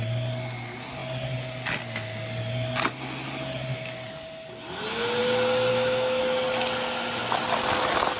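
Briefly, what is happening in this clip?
Vacuum cleaner motor. It starts with a low, pulsing hum.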